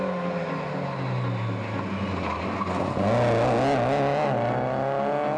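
Red Autobianchi A112 rally car's engine: the revs drop as it slows into a hairpin, then rise and waver as it accelerates out of the corner and away, louder from about three seconds in.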